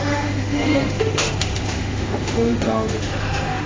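Commercial kitchen ambience: a steady low hum under faint background voices, with a few light clinks of utensils.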